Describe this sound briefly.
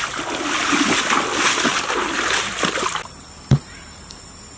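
Water splashing and sloshing as a person wades through a shallow stream, in four bursts with quiet gaps between, plus a few sharp knocks.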